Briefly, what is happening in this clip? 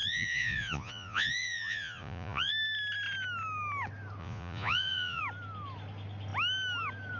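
Young kittens meowing over and over to call their mother.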